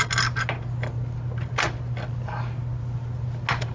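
Metal clinks of a bolt and its washers being handled and threaded by hand into a steel crash-bar mount: a short rattle at the start, then two sharp clicks about two seconds apart.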